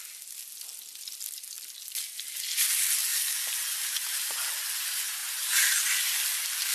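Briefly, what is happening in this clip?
Fat sizzling in a steel wok-style pan over a wood fire, stirred with a wooden spatula.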